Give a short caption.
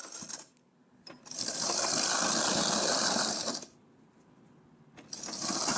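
Sewing machine stitching a seam through satin and net fabric in two runs.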